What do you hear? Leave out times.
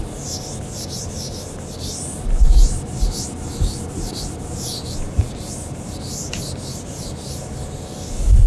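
Whiteboard eraser wiping across a whiteboard in repeated back-and-forth swishing strokes, with a few dull low thumps in between.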